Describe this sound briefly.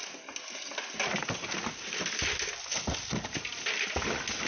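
Footsteps crunching over loose volcanic gravel and stones, with many irregular knocks and scrapes.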